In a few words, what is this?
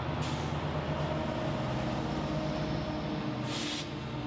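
locomotive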